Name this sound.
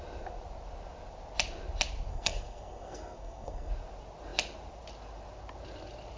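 airsoft gun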